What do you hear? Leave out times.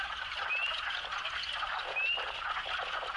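Wood frog chorus: a dense mass of overlapping duck-like clucking calls.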